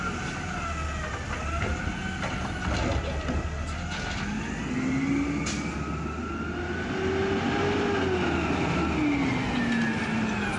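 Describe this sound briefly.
A Peterbilt 320 CNG side-loader garbage truck running, with rising and falling whines as the Dadee Scorpion automated arm works its hydraulics to lift, dump and lower carts. Several sharp metal bangs as carts are dumped into the hopper.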